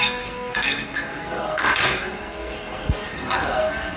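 A steel spatula and utensils clinking and scraping against an aluminium wok, a few sharp metallic clinks that ring briefly, the loudest about two seconds in, over the faint sizzle of onions and green chillies frying in oil.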